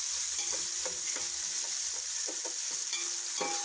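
Sliced onions, green chilies and whole spices sizzling steadily in hot oil in a metal pot, while a perforated metal spoon stirs them, scraping and knocking against the pot several times.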